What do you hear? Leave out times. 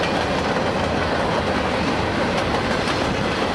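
Empty bulkhead flatcars and centerbeam cars of a freight train rolling past on the track, a loud steady rolling rattle of wheels on rail.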